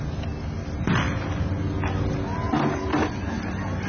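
Gunshots, most likely blank rounds fired in a reenactment: one sharp report about a second in, then three more in quick succession near the end.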